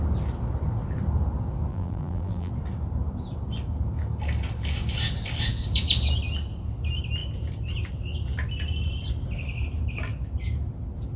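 Birds chirping: a scatter of short calls, busiest and loudest about five and a half seconds in, followed by a few short held notes.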